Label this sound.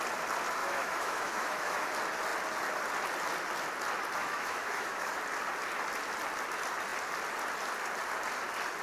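applause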